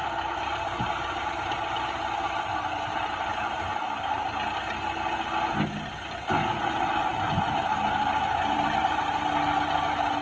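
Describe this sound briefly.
Old tractor's diesel engine running steadily as its front loader pushes into and lifts loose dirt.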